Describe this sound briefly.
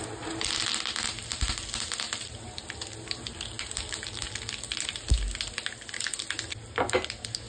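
A tadka of mustard seeds, urad dal, curry leaves and dried red chillies frying in hot oil, the mustard seeds crackling and popping in quick sharp pops.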